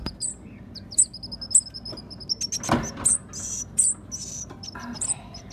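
Fledgling songbirds chirping: repeated short, high chirps, with a quick run of rapid chirps about a second in. A knock sounds about halfway.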